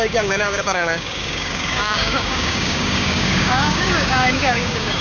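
Road traffic rumbling on a city street, swelling for a few seconds about two seconds in, beneath people talking.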